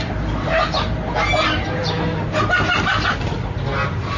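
Chickens clucking, several short runs of calls, with a quick, loudest run about two and a half seconds in.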